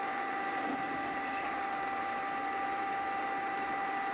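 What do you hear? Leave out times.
Metal clinks and knocks as a steel bar is set and tightened in a lathe's three-jaw chuck.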